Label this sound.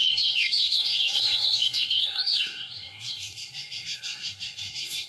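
songbird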